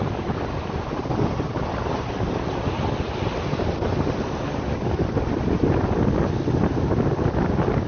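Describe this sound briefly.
Wind buffeting a phone's microphone: a rough, rumbling noise that swells and eases in gusts.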